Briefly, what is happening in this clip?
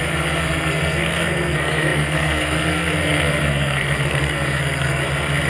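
Tricopter's electric motors and propellers buzzing steadily in flight, heard from the camera mounted on the craft.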